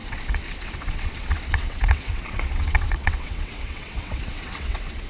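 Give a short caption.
Mountain bike riding fast over a bumpy dirt singletrack: wind rumbling on the microphone, with frequent irregular clicks and rattles as the bike jolts over the trail.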